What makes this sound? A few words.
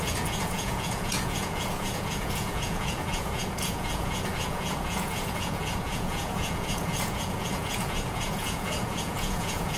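room tone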